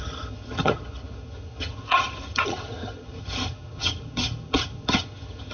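Light knocks and clicks of a plywood panel and hand tools being handled on a wooden workbench. The loudest is a sharp knock about two seconds in.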